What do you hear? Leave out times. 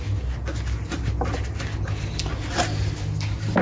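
Scattered small metal clicks and taps of hand tools working loose a fitting on an air compressor.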